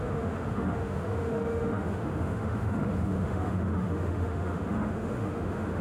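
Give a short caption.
Tokyo Monorail 2000 series train running, heard from inside the car: a steady rumble of the rubber-tyred train on its track beam.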